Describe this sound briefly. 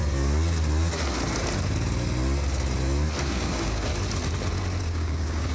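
Polaris ATV engine running under way, its pitch repeatedly rising and falling as the throttle is opened and eased off, with rattling throughout.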